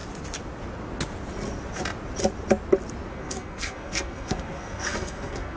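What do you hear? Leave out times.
A log being worked with a bladed hand tool: irregular scraping strokes and a few sharper knocks as bark and branch stubs are cut away from the wood.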